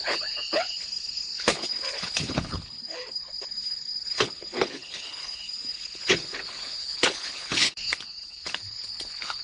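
Scattered sharp cracks and crunches of dry oil palm fronds and stalks under a worker's feet, over a steady high-pitched whine.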